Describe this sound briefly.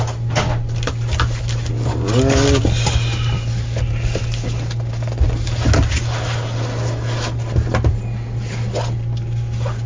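A cardboard shipping case being opened by hand and its sealed trading-card boxes lifted out and stacked: scattered cardboard rustles, scrapes and clicks.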